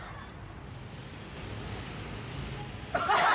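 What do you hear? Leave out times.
Laughter in two loud, breathy bursts.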